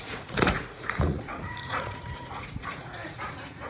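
A pet dog close by, making small sounds: a few soft knocks or taps and, about halfway through, a faint thin whine.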